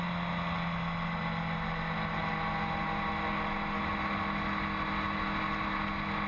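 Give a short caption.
BMW K1200R's inline-four engine running at a steady cruise, its pitch easing slowly lower with a couple of small steps down, over rushing wind noise.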